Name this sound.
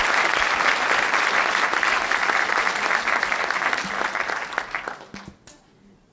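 applause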